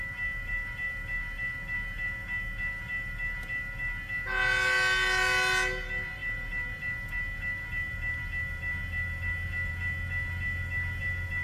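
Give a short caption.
Railroad grade-crossing warning bell ringing steadily while an approaching Metrolink commuter train sounds its multi-note air horn.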